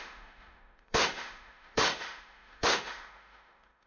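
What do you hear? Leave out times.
Marlin Model 60 semi-automatic .22 LR rifle firing about twenty shots.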